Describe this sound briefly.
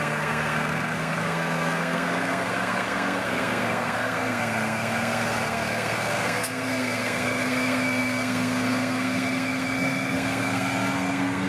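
Fire brush truck's engine and pump running steadily while spraying water, with a hiss over the engine note.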